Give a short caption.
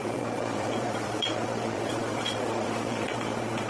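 Scattered light clicks and clinks of small compressor parts being handled and fitted into the housing during reassembly.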